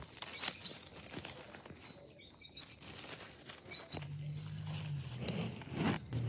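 Dry leaves and twigs rustling and crunching as toy figures and the phone are pushed through leaf litter. From about three and a half seconds in, a low steady drone like a motor joins underneath and shifts down in pitch a couple of times.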